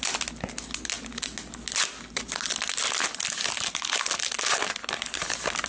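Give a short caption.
Foil wrapper of a Panini Playoff football card pack being torn open and crinkled by hand.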